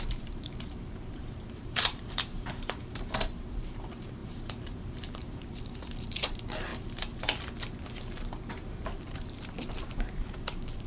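Plastic shrink wrap being torn and crinkled off a tarot deck: scattered crackles and snaps, the sharpest about three seconds in.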